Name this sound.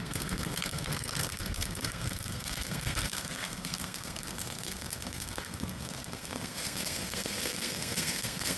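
dry vegetation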